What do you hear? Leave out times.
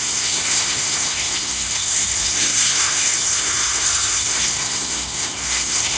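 Garden-hose spray nozzle spraying water onto a skinned rabbit carcass, a steady hiss of spray with water splashing off the meat as loose fur is rinsed away.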